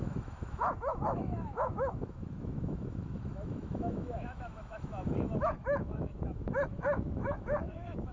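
A dog barking in two quick runs of short, sharp barks: a handful about a second in, then a longer string of them from about five and a half seconds.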